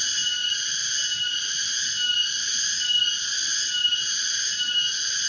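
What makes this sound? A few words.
insects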